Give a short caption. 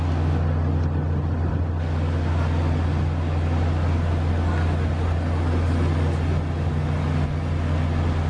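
Diesel engine of a heavy work vehicle running steadily, a loud low hum that holds the same pitch throughout.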